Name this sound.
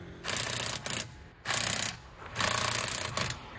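impact wrench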